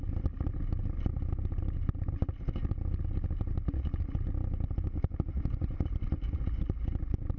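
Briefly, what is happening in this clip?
Vehicle cruising at steady highway speed: a heavy low rumble of road and wind noise, a steady drone from the engine and drivetrain, and frequent light rattles and clicks.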